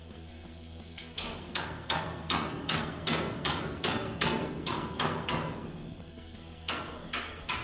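Hammer tapping on the new sheet-metal header panel of a 1928 Ford Model A body: a run of about a dozen sharp taps, roughly three a second, a short pause, then a few more.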